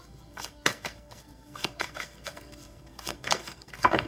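A tarot deck shuffled by hand: soft, irregular card clicks and slaps, a few a second, with louder snaps about a second in and shortly before the end.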